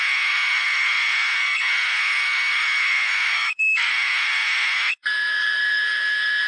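Clock radio alarm going off: a loud, harsh buzz that breaks off briefly twice, then changes to a different, evenly pitched buzz about four and a half seconds in and gives way to a hiss that begins to fade near the end.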